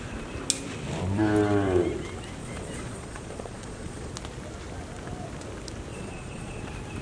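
A single low, drawn-out call falling in pitch, lasting under a second, about a second in. It sits over a faint outdoor background with a few sharp clicks.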